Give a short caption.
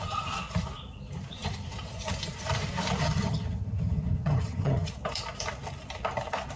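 Homemade pancake batter being stirred by hand in a bowl: uneven scraping and knocking of the utensil against the bowl, with a few sharper knocks.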